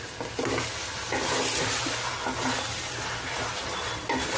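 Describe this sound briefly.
Mutton chops sizzling as they fry in hot oil in a metal pot, turned with a wooden spatula that scrapes and knocks against the pot over and over.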